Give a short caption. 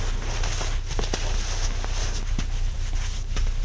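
Hands crumbling and squeezing lumps of dyed baking soda, with soft crunches and small sharp crackles as the chunks break and the powder sifts down. A steady low hum runs underneath.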